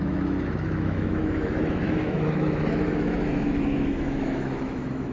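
Camera drone's propellers whirring as it flies, a steady multi-tone hum whose pitch drifts slowly as the motors change speed, easing off near the end.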